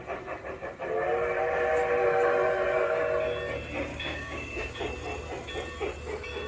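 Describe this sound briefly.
Large-scale model trains running on garden-railway track with a steady rhythmic clatter.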